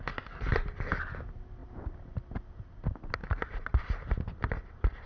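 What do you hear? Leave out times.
Storm rain striking the roof and windows of a bus.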